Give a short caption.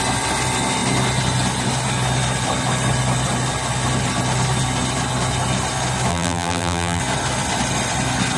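Automatic curtain hemming sewing machine running with a steady low hum.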